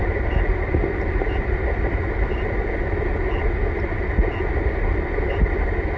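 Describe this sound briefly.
Fast-flowing stream water heard underwater through a submerged camera: a steady rushing with a strong low rumble.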